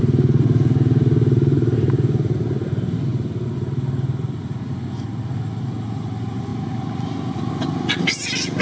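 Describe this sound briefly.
A motor vehicle engine, most likely a motorbike, passing by.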